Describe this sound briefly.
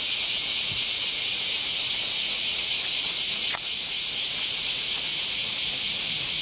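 Dense chorus of cicadas buzzing steadily, with a fine rapid pulsing.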